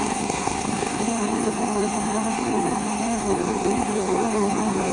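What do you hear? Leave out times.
Air compressor built into a DieHard 1150 portable power pack running steadily, pressurising a pump-sprayer water tank from about 22 up to 35 psi.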